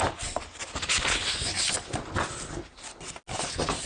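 Soft rustling of paper sheets being handled, with a few sharp clicks, the strongest just after the start.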